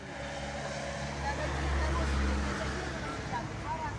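A motor vehicle passing close by, its low engine hum building to a peak about two seconds in and then fading away.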